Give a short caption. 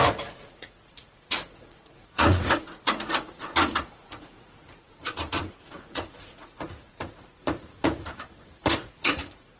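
Handling noises from an open desktop PC case: scattered clicks, knocks and rattles as hands work expansion cards and their metal slot brackets in and out of the motherboard slots.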